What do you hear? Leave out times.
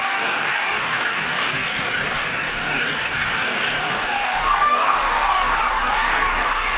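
A large audience applauding steadily and at length.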